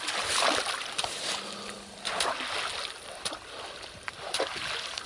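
Wooden poles slapping and splashing the river surface in a series of irregular strokes over the sound of moving water: the water is being beaten to scare fish into a set net.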